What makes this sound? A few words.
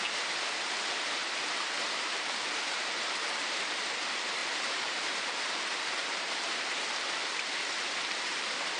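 hail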